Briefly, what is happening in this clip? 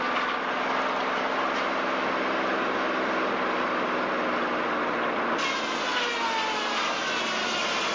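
Sawmill running with logs being sawn: the engine-driven saw's pitch sags and recovers several times as the blade works through the wood.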